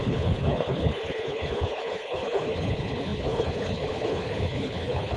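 Passenger train coaches passing at speed: a steady rushing rumble of wheels running on the rails.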